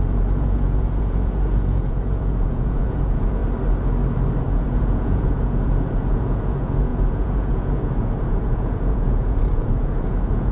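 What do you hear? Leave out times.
Steady low road and engine rumble heard inside the cabin of a moving car.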